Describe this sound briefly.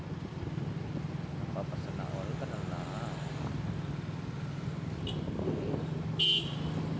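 City traffic heard from a moving vehicle.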